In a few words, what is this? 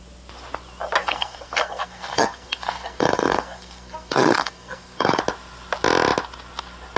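fart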